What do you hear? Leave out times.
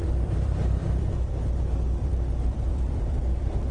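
Semi truck cruising at highway speed, heard from inside the cab: a steady low drone of the diesel engine and road noise.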